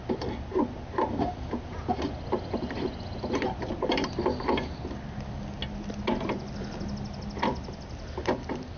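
Self-propel transmission and drive pulley of a Troy-Bilt push mower turned by hand, giving irregular clicks and knocks as the drive catches and slips; the owner takes it for stripped teeth inside the self-propel axle.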